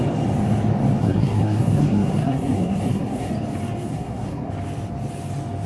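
Pencil scratching across paper in repeated short strokes, about two a second.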